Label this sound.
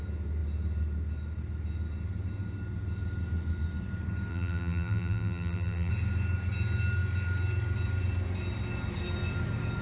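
freight train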